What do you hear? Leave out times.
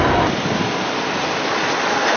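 Fukui Railway street trams running on their rails.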